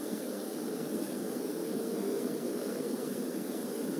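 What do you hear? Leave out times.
Steady low rumble of outdoor background noise, even throughout, with no distinct events.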